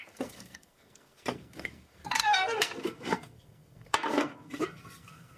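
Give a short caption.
Water from a washstand's tank running and splashing into an enamel basin as hands are washed, among clinks and knocks of kitchen handling.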